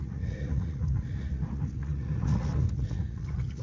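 Wind buffeting a head-mounted action camera's microphone, a steady low rumble, with a brief louder noise about two and a half seconds in.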